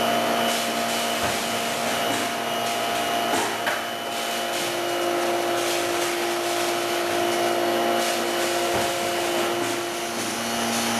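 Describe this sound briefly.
Horizontal form-fill-seal packaging machine running: a steady mechanical hum and whine over an airy hiss, with a few light knocks.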